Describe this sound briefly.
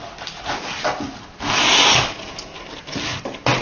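Hands rubbing and smoothing a diamond painting canvas under its protective release paper, giving irregular rustling and scraping.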